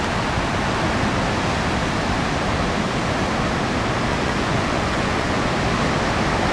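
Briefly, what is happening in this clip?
King-tide Pacific surf washing and foaming over sand and rocks.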